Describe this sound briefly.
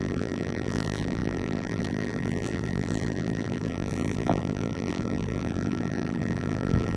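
Steady mechanical hum with a few constant low pitches and faint steady high tones.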